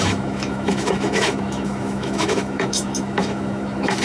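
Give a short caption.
A kitchen knife slicing cooked chicken breast on a wooden chopping board, with irregular sharp taps and scrapes as the blade meets the board and the fork.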